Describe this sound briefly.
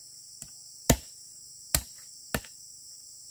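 Insects chirring steadily, with sharp knocks of a tool striking something in three runs.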